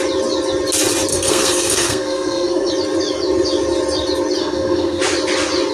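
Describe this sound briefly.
Stick (arc) welding on steel grill tubing.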